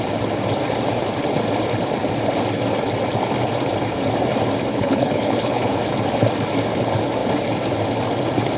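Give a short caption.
Steady rushing background noise that stays at one level throughout.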